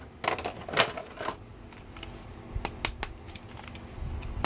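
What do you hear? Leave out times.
Clear plastic blister packaging crinkling and crackling as action figures are handled and pulled from their tray, with many separate clicks and snaps in uneven spells.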